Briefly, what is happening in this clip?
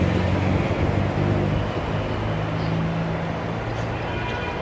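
Background city traffic: a steady hum of vehicles.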